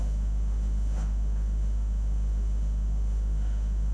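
A steady low hum with no speech, even and unchanging throughout.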